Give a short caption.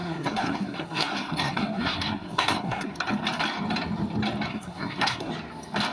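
Hitachi hydraulic excavator's diesel engine running under load as the bucket digs.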